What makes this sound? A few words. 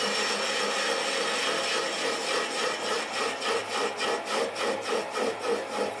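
metal lathe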